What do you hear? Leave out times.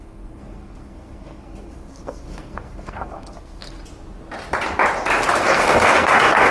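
Audience applauding: a few scattered claps.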